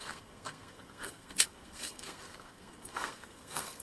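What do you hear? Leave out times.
Folding camp chairs and gear being handled: scattered rustles and light clicks.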